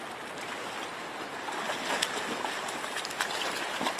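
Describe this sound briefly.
Steady rushing of a fast-flowing river, with a couple of louder, choppier stretches.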